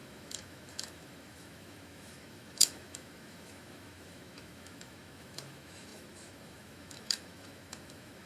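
LEGO bricks being handled and pressed together on a model, giving about seven sharp plastic clicks at uneven intervals over a faint steady hiss, the loudest about three seconds in and another strong one near the end.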